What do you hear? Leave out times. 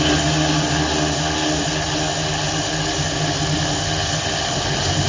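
Cordless impact wrench running on the hex-head front brake caliper bolts, backing them out.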